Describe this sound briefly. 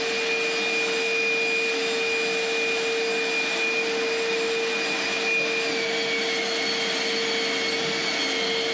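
Long-reach 'giraffe' drywall sander and its dust-extraction vacuum running continuously while sanding plaster walls, a loud steady motor whine.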